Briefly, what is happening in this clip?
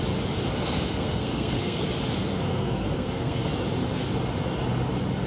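Steady, loud rumbling and hissing of a belt conveyor running and bulk material pouring through a hopper loading chute into a truck bed.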